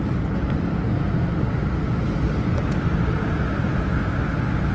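Steady low rumble of distant city traffic, even throughout, with no single sound standing out.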